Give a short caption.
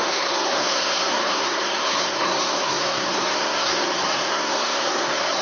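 Cauliflower, onion and tomato sizzling steadily in a stainless steel frying pan, with soft taps of a silicone spatula as the vegetables are stirred.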